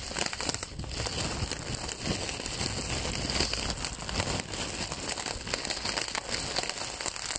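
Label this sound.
crinkling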